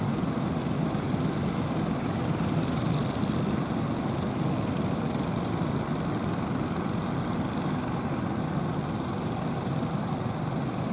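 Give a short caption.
Engines of outrigger fishing boats running steadily, blended with the steady rush of waves.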